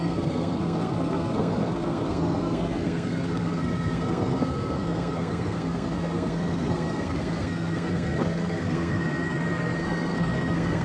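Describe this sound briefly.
Helicopter cabin noise in flight.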